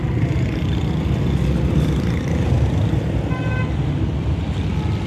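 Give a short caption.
Heavy city traffic: a large bus's engine running close by among motorcycles and cars.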